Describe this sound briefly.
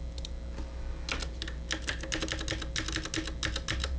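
Computer keyboard typing.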